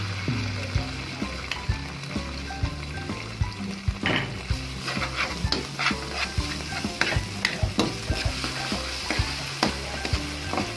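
Chopped onion and garlic sizzling in hot oil in a pan as gochujang chili paste is stirred in with a metal spatula, which clicks and scrapes against the pan many times over the steady sizzle.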